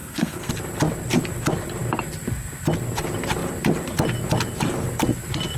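Stone pestle pounding chilies in a heavy stone mortar: a steady run of dull knocks, about three a second, slightly uneven.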